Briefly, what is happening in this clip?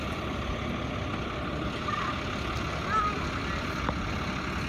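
Steady outdoor rumble with no clear pitch.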